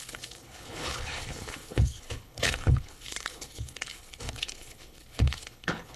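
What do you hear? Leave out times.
Hands crushing dried blocks of reformed gym chalk. Brittle chunks snap with irregular sharp cracks over a gritty crumbling.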